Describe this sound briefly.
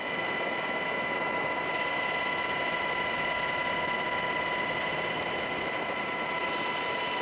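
Steady aircraft cabin noise: an engine drone with a steady high whine.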